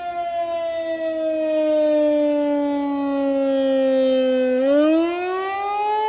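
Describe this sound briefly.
American Signal T-128 outdoor warning siren sounding a wail.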